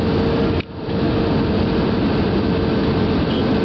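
Steady engine and airflow noise inside an Airbus A320 cabin on approach, with a steady droning tone under it. The sound drops out sharply for a moment about a second in.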